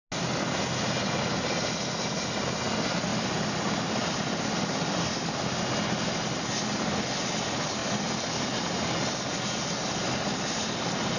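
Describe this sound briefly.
Police helicopter starting up on its pad.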